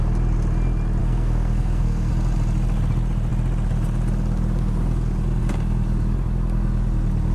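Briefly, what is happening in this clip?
Honda motorcycle's inline-four engine running steadily at low revs close to the microphone.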